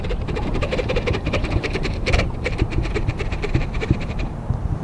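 Baitcasting reel clicking rapidly while a hooked fish is played, a fast run of sharp clicks that stops about four and a half seconds in.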